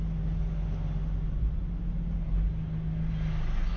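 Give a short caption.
Semi-truck diesel engine running steadily while driving, heard from inside the cab as a low drone with road noise.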